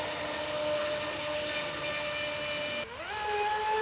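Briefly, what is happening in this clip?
Radio-controlled speedboat's motor giving a high, steady whine at speed.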